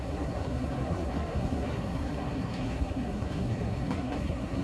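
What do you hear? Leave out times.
GE U20C (Pakistan Railways GEU-20 class) diesel-electric locomotive running steadily as it moves a train past, a continuous low engine rumble with a few faint clicks.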